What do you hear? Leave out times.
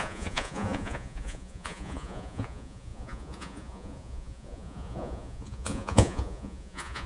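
Plastic LEGO pieces clicking and rattling as small 1x1 plates are handled and pressed onto a larger green plate.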